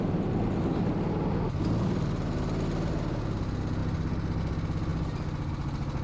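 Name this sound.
go-kart engine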